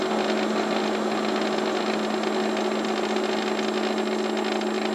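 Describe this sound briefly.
Keurig coffee maker running steadily as it brews, a constant even hum with a steady tone.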